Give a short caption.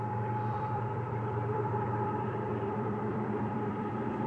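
A CP double-stack freight train led by GE AC4400CW and ES44AC diesel locomotives passes with a steady, loud diesel drone.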